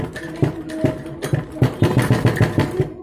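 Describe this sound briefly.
Sewing machine stitching a seam.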